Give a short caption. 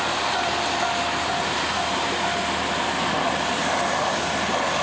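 Tobu 500 series Revaty electric limited-express train passing at speed, a steady rush of wheels on rail.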